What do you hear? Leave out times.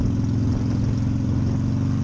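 Harley-Davidson V-twin motorcycle engine running under the rider.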